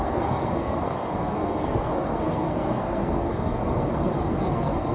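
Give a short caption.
Small birds chirping over a steady low rumble.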